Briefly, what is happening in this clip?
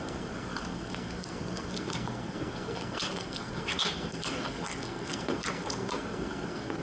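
Close-up eating sounds: a man chewing mouthfuls of mutton biryani eaten by hand, with many short clicks scattered throughout, over a faint steady low hum.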